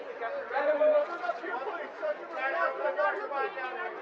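Several voices talking over one another: photographers calling out and chattering at a red-carpet photo line.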